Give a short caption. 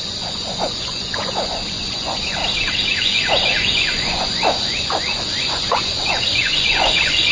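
Swamp ambience.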